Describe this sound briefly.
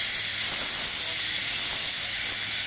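Steam hissing loudly and steadily from the low front end of the narrow-gauge saddle-tank steam locomotive Irish Mail, as from open cylinder drain cocks.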